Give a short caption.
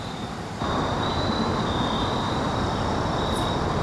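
Outdoor ambience of insects singing in a thin, high, on-and-off trill over a steady background hiss.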